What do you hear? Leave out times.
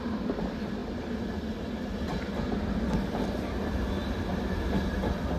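InterCity 225 passenger train passing close by at low speed, led by its Mark 4 driving van trailer.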